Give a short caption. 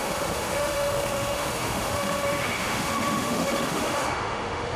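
Horizontal band sawmill running with its blade cutting lengthwise through a large log: a steady mechanical rasp and hum with a faint steady tone.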